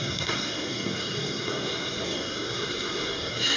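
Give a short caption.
Steady electrical mains hum from high-voltage equipment.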